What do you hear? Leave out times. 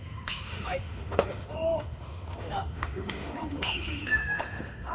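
Spectators shouting and yelling.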